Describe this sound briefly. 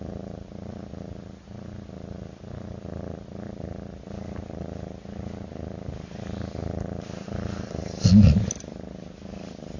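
Kitten purring steadily in a low, continuous rumble.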